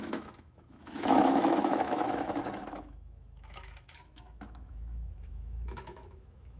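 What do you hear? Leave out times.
Plastic ice basket knocking as it is lifted out of a portable ice maker.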